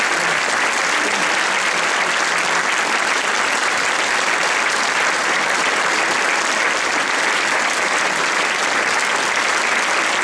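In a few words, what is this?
audience applause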